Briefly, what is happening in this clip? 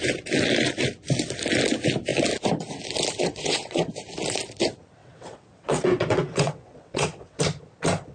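Hands pressing and squeezing slime: first a dense crackling as a hand breaks through the crisp, hardened crust of a slime.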